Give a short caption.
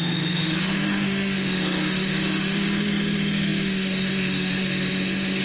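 Spider 450 quadcopter's electric motors and propellers, heard from its onboard camera.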